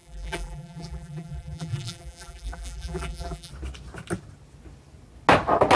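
Hands working a clear siphon hose in a plastic gas can: faint rubbing and small clicks. Near the end comes a loud clatter of a few quick knocks as the hose and its plastic nozzle are pulled out and set down on the table.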